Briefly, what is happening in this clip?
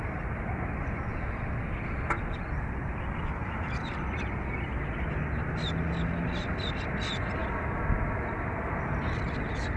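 Steady outdoor background noise, heaviest in the low range.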